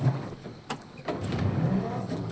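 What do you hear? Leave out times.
A few light clicks and knocks.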